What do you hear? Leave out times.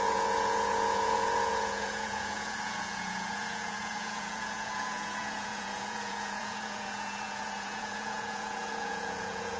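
Electric motors running: a drive motor spinning a washing-machine universal motor that is wired as a generator, giving a steady mechanical whine with several held tones.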